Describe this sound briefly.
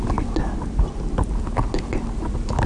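Close-miked ASMR mouth sounds.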